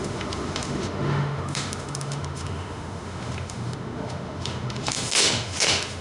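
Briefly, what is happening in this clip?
Clear sticky tape pulled off its roll in several short rips.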